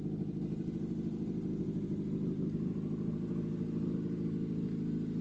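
Renault 12 1289 cc four-cylinder petrol engine, swapped into a Volkswagen T2 van, running at a steady idle.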